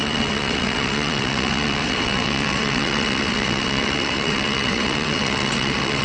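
Hot oil sizzling steadily around a round of dough frying in a pan, over a constant low hum.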